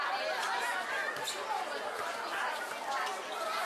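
Many overlapping voices chattering and calling out, with a sharp tap about one and a half seconds in.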